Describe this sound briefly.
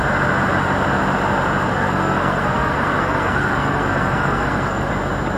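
Volvo FH articulated lorry's diesel engine running with a steady low hum under continuous road noise, heard from inside the cab.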